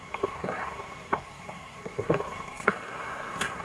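A man sipping beer from a glass and swallowing: a few faint gulps and mouth clicks at irregular intervals.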